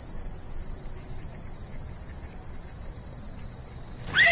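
Crickets chirring steadily. Near the end a horse whinnies loudly, its call falling in pitch.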